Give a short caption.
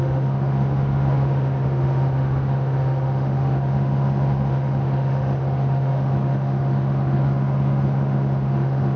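Wooden fishing boat's engine running steadily under way, a deep, even drone that holds one pitch throughout.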